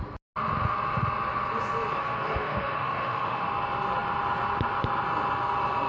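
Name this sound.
model train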